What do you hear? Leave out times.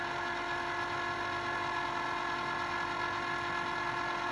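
Metal lathe running at a steady speed with a whine of several steady tones as it centre-drills an aluminium bar.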